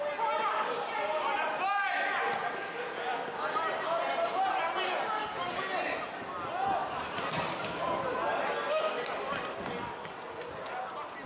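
Shouting from players and coaches on a football pitch, the voices distant and indistinct, with one loud call about one and a half seconds in. A few sharp knocks are heard a little past the middle.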